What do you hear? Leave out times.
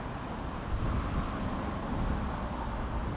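City street traffic: motor vehicles passing, a steady low rumble that swells several times as vehicles go by close.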